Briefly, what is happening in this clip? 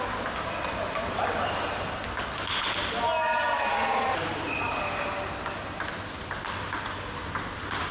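Table tennis rally: the plastic ball clicking off rubber paddles and the tabletop in quick, uneven succession.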